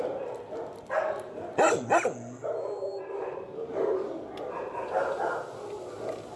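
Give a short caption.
Dogs barking in a shelter kennel area, overlapping almost without a break.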